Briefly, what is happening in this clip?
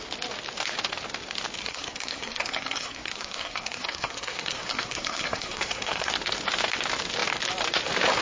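A wooden cabin burning in full flame: a steady rush of fire with frequent sharp crackles and a few louder pops from the burning timber.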